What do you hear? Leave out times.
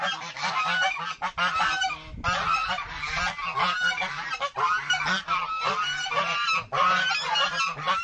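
A flock of African geese honking continuously, many birds calling over one another with hardly a break.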